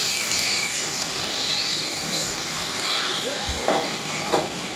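Radio-controlled model race cars' motors whining as they lap the track, a thin high pitch rising and falling as they accelerate and brake.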